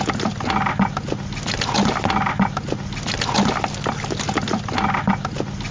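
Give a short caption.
Woven bamboo fish trap shaken and knocked over a plastic bucket.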